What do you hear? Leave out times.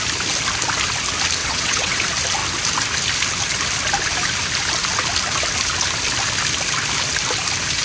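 Small rock waterfall trickling and splashing steadily into a pond, an even wash of falling water with fine drips.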